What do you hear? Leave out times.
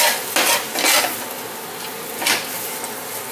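A utensil scraping and knocking against a ceramic-coated frying pan as slices of ribeye steak are pushed about and lifted out, over a faint sizzle. There are about half a dozen short scrapes.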